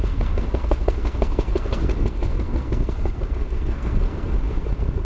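The Flying Millyard's 5-litre V-twin, built from Pratt & Whitney Wasp radial cylinders, runs at low revs on the road with a steady, even beat of firing pulses. It sounds more like a steam engine than a motorcycle.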